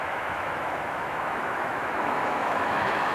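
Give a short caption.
Airbus A321-231's twin IAE V2500 turbofan engines rushing steadily as the airliner rolls out along the runway just after landing.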